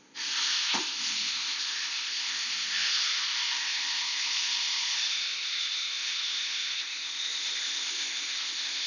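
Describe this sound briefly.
A can opener running steadily as it cuts around a can lid.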